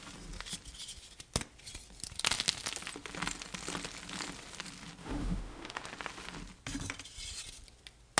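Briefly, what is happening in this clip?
Flaky dyed gym chalk being crushed: a dense, irregular crackling and crunching with sharp snaps scattered throughout.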